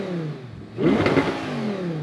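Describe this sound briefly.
Audi R8's 5.2-litre V10 on its stock exhaust, first blipped in a string of quick free revs, each rising and falling back. After a short idle it makes one long full-throttle pull on a chassis dyno, the engine note climbing steadily in pitch as the revs build toward the top of the range.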